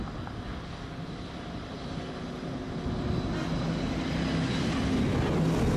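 Jet engines of an Airbus A330 on final approach, a steady rumble with a low hum that grows steadily louder as the airliner comes closer.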